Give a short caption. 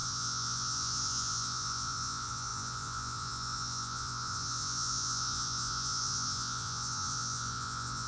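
Chorus of Brood X periodical cicadas.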